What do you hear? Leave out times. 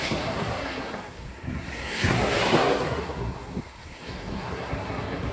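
Small sea waves breaking and washing up a sand-and-pebble shore in repeated surges.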